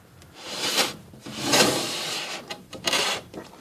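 Three bursts of rustling and scraping from a hand and a hedgehog moving in wood-shaving bedding, the longest lasting about a second in the middle.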